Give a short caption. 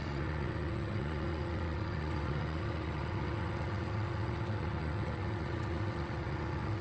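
Farm tractor engine running steadily as the tractor is driven.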